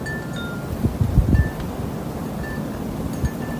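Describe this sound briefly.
Wind chimes tinkling irregularly at several pitches over a steady low rush of wind.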